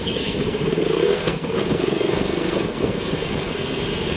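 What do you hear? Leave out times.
Motorcycle engine running steadily at low speed in stop-and-go traffic, heard from the rider's position, with short honks of other vehicles' horns now and then.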